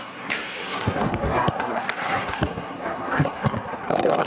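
Ice hockey play: sharp clacks of sticks on the puck and skates scraping the ice, with players' voices calling out. A louder burst of voices comes near the end.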